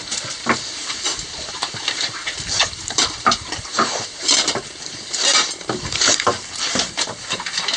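Dogs eating dry kibble from a metal bowl: irregular crunches and clinks, loudest about five seconds in.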